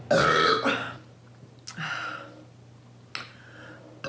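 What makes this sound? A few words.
burp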